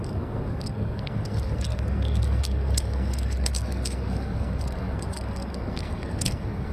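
Steady rush of a flowing mountain river, with a scattered few sharp clicks and rattles close to the microphone.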